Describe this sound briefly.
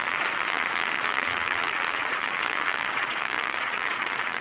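Large audience applauding.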